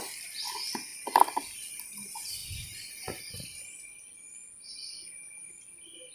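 A few faint, light knocks of a plastic funnel and oil bottle being handled at a diesel engine's oil filler neck, the loudest about a second in. Behind them is a steady, faint, high-pitched insect drone.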